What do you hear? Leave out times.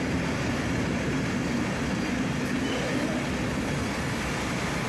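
Loud, steady rumble of a heritage passenger carriage running on the rails, heard from inside the carriage.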